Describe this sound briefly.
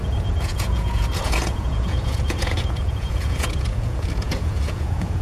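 Mother cat purring as her kittens nurse: a low, steady, pulsing rumble, with faint scattered clicks and rustles from the kittens suckling and shifting against her.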